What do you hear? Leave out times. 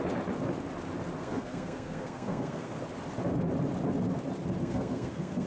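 Thunder following a nearby lightning strike.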